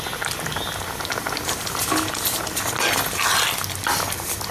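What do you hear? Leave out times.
Thick yam curry simmering quietly in a pan.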